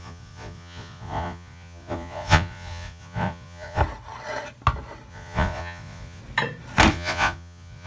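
A graphics card being handled and turned over on a desk: a series of sharp knocks, clicks and scrapes roughly once a second, the loudest near the end, over a faint low hum.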